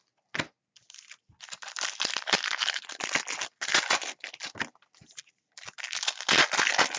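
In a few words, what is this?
plastic wrapper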